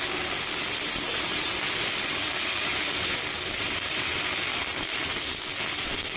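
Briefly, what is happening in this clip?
Stick (MMA) welding arc from a Welding World MMA-245 GS DC inverter welder, a 10-number electrode burning into a steel shaft. The arc crackles and sizzles steadily with no break.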